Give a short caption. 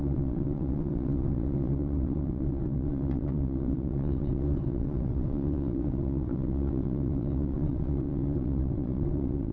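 Jet airliner cabin noise in flight: the steady low drone of the engines and air rushing past the fuselage, heard from a window seat.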